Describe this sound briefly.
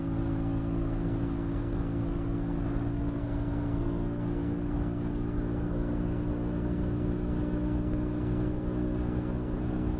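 RT250 motorcycle engine running hard at high revs under steady throttle at road speed.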